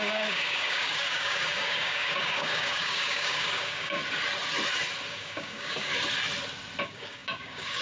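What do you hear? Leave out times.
Chicken, potato pieces and freshly added chopped tomatoes sizzling in hot oil in a metal pot while being stirred with a wooden spoon, which knocks against the pot several times.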